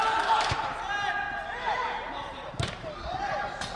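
A football being kicked on an indoor artificial-turf pitch: a few sharp thuds, the loudest about three seconds in and another near the end, with voices of players and spectators calling.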